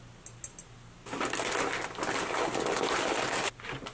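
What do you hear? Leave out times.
Rummaging in a paper shopping bag.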